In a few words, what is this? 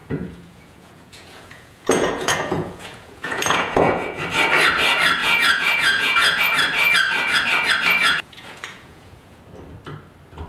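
metal rasping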